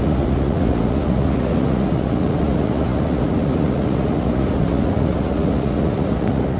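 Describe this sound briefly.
Large misting fans cooling the enclosure, running with a steady low rushing drone.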